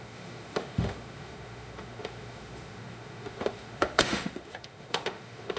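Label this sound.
knife chopping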